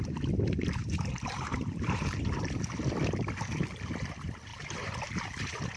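Bare hands digging and squelching through soft wet mud and muddy water, with wind rumbling on the microphone.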